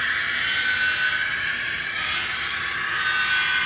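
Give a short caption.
HO-scale DCC-equipped diesel locomotive running on straight DC from a vintage transformer power pack, its small motor and gears giving a steady high whine as it rolls around the track.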